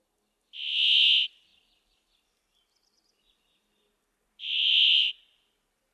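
Male brambling singing: two drawn-out buzzy notes, each a little under a second long and about four seconds apart.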